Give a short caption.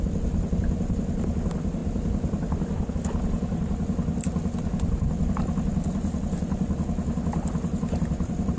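A steady low motor hum, like an engine running, with a few faint clicks and taps.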